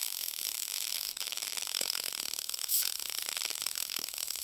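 Short-circuit MIG welding arc from a Lincoln PowerMIG 210MP crackling with a fine hiss as it runs 0.030 in wire at 19 volts with the wire feed turned down to 170 inches a minute, drawing only about 82–86 amps. At this wire feed speed the setting is too low for almost every application and throws a lot of fine spatter. The crackle drops out briefly a little over a second in.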